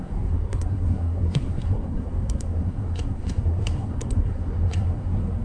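Computer keyboard being typed on: about a dozen sharp keystroke clicks at an irregular pace. A steady low hum runs under them.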